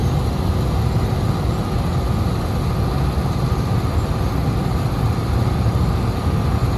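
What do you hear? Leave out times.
Ford police SUV idling steadily at close range, a constant low engine hum with a faint steady whine over it.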